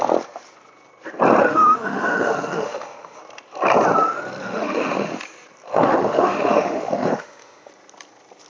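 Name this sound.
snow blower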